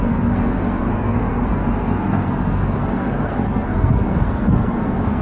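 Steady low boat-engine drone with rushing wind and water noise, and two brief bumps near the end.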